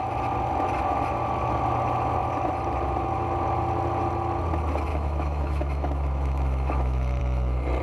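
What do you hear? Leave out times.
ATV engine running steadily under way on a dirt track.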